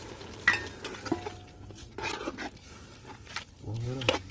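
A metal spoon clinking and scraping against an aluminium cooking pot as vegetable soup is stirred, with a few separate knocks. Water pouring into the pot stops about a second in.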